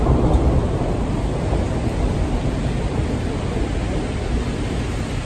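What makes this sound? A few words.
thunderstorm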